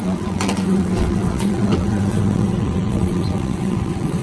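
An engine running steadily with a low, even hum, with a few short clinks over it.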